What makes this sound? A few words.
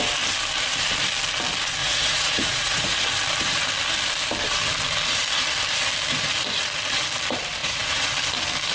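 frying food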